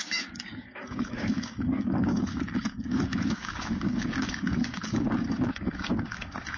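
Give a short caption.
Footsteps crunching on rocky desert gravel as a shooter moves between firing positions.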